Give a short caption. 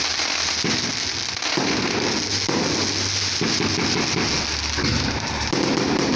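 Fireworks display, aerial shells bursting overhead with dense continuous crackling.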